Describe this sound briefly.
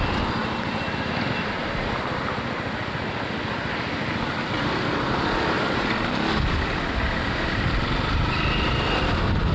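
Road traffic heard from a motorcycle in slow city traffic: cars passing close by in several swells over a steady bed of road and engine noise.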